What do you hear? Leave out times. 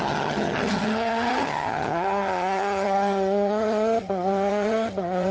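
Mini WRC rally car's turbocharged four-cylinder engine revving hard, its pitch climbing again and again as it accelerates and shifts up through the gears.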